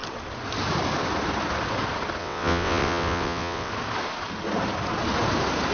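Sea surf breaking and washing against a concrete breakwater: a loud, continuous rushing noise that swells and eases, with a single thump a little before the middle.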